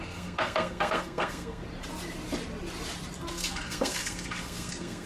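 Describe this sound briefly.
A wet broom sweeping a ceramic-tiled floor: bristles scraping with a series of knocks and taps.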